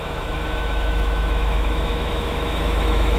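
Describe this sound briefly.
Passenger train passing through a station without stopping.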